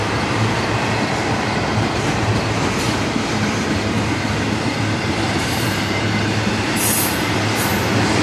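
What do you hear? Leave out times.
Double-stack intermodal container train rolling past, with a steady rumble and clatter of wheels on the rails.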